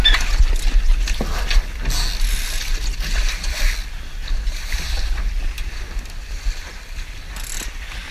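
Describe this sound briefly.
Sailboat under way in chop: water rushing and splashing along the hull, with wind rumbling on the microphone.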